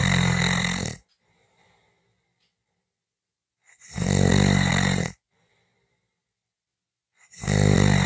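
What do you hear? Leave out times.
Snoring.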